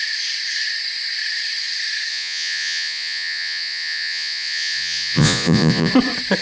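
Steady chorus of crickets and insects. About five seconds in comes a quick run of crunching rustles, several strokes close together.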